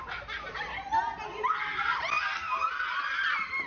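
A group of people screaming in fright, mixed with laughter; high-pitched screams come thickest through the second half.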